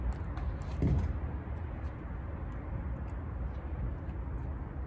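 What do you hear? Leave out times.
A tuxedo cat with stomatitis licking and chewing canned tuna from a plastic dish, making faint, quick wet clicks over a steady low rumble.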